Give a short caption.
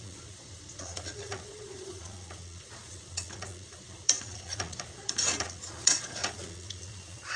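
Breadcrumb-coated bread rolls shallow-frying in mustard oil in a metal pan, with a steady sizzle.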